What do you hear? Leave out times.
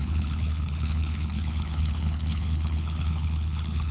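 The nine-cylinder Pratt & Whitney R-1340 radial engine of a North American SNJ Texan trainer running steadily at low power, a deep, even drone with no change in pitch.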